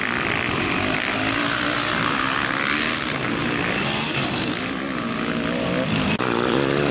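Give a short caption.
Racing quad (ATV) engines revving on a dirt motocross track, the pitch rising and falling as the riders accelerate through the corners.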